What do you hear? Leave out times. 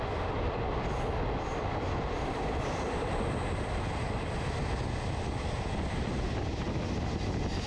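Express passenger train running at speed, heard from an open coach doorway: a steady, loud rumble and rush of wheels on rails and passing air, partly while running through a tunnel.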